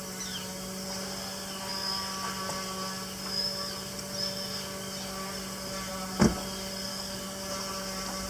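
A steady droning hum with a few fainter overtones, and a single sharp knock about six seconds in.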